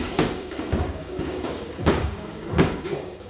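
Boxing gloves punching focus mitts: a series of sharp smacks at an irregular pace, the loudest right at the start and two more strong ones in the second half.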